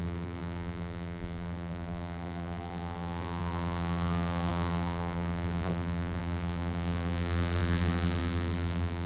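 Dense street traffic made mostly by motorbikes and scooters: a steady drone of many small engines. Midway one engine rises in pitch as it speeds up, a short click comes a little after that, and the traffic grows louder near the end.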